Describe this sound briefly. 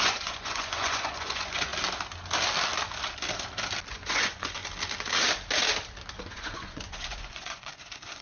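Baking parchment paper pulled off its boxed roll, torn off and crinkled as it is pressed into a cake pan.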